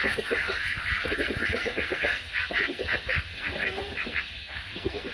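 Farm poultry calling in quick runs of short, repeated notes.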